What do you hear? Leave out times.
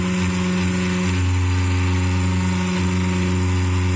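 Desktop CNC router spindle spinning up with a rising whine.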